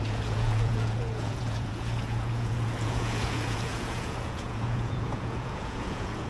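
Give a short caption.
Wind on the microphone and choppy lake water lapping.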